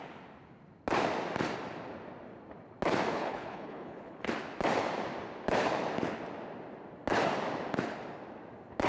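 Aerial fireworks bursting: about eleven sharp bangs at uneven intervals over nine seconds, some in quick pairs, each fading in a long echoing tail.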